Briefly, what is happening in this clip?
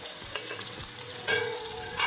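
Hamburger patties sizzling in a cast-iron skillet.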